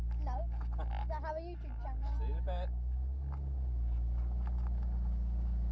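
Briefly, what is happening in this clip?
BMW M Roadster's straight-six engine driving and accelerating, heard from the open cabin with the roof down.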